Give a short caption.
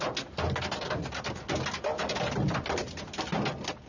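Hailstones pelting the ground in a heavy hailstorm: a dense, continuous clatter of countless small impacts.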